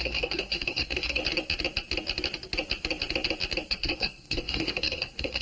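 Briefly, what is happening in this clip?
Telegraph key and sounder clicking out Morse code in rapid, irregular runs of dots and dashes as a message is sent.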